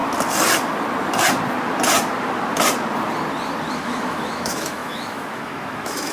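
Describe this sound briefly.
Bedding sand being screeded flat with a long spirit level dragged across it.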